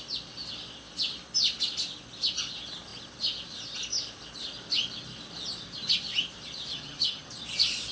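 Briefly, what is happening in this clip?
A flock of small songbirds chirping and twittering in a dense, continuous chatter of short, high calls.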